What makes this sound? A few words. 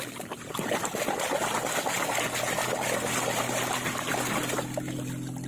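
water splashing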